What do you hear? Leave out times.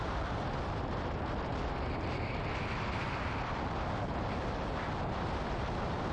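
Wind buffeting the onboard camera's microphone on the Horonuku land yacht at about 200 km/h, a loud, steady rush of noise.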